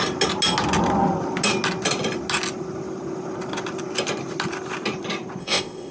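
A knife scraping sliced sausage off a plastic cutting board into a frying pan, the pieces dropping in with a scatter of clicks and taps, loudest in the first three seconds. A steady low hum runs underneath.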